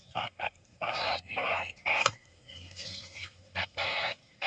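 A series of short scraping and rustling bursts from hands working dry soil and grass while planting a tree seedling, with one sharp click a little past one and a half seconds in.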